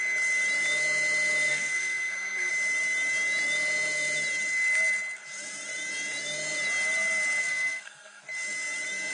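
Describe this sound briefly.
Electric thruster motors of an underwater vehicle whirring and changing speed, with glides up and down in pitch, over a steady high-pitched whine.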